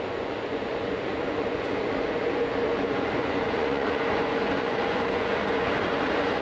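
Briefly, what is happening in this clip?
Class 060-EA electric locomotive and its passenger coaches rolling into a station. The rumble grows steadily louder as the train approaches and passes, with a steady tone running under it.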